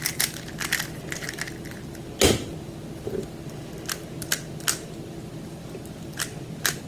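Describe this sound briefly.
Plastic Rubik's cube being turned quickly by hand.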